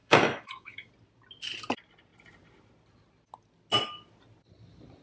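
A metal spoon and a bamboo matcha whisk knocking and clinking against a ceramic matcha bowl on a glass-ceramic hob: a few separate knocks and clinks, the one near the end ringing briefly.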